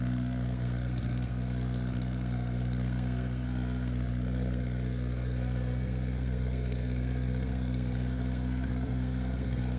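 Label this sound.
car engine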